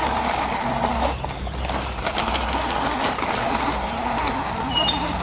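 Radio-controlled toy dump truck's electric drive motor and gearbox whining steadily as it drives loaded over dirt and grass, the pitch wavering with the load. A bird chirps briefly near the start and again near the end.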